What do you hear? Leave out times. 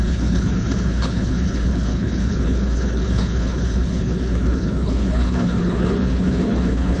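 Fishing boat engine running steadily with a low rumble.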